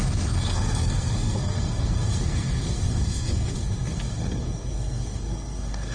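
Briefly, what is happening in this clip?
2018 Honda Accord's turbocharged 2.0-litre four-cylinder, fitted with a short foam-filter intake, heard from the cabin as the car rolls slowly.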